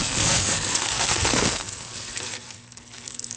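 Clear plastic bag of fuzzy feeder mice crinkling as it is handled close to the microphone. The crinkling is loud for about two seconds, then dies down to a faint rustle.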